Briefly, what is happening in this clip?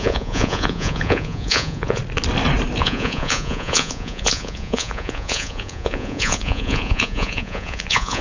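Chewing and crunching of a fried pakoda coated in green chutney, with many irregular sharp crunches.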